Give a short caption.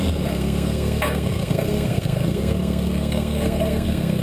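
Engine of a small off-road vehicle running steadily as it pushes through tall weeds, with a couple of sharp clicks.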